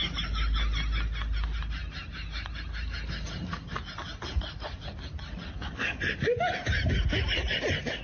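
Laughter in quick repeated bursts, with a short pitched vocal sound about six seconds in.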